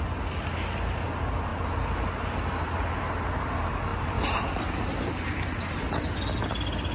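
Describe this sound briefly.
Steady outdoor background of low rumble and hiss.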